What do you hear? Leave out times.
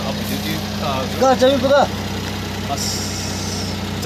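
A car engine idling with a steady low hum, under a heated spoken argument.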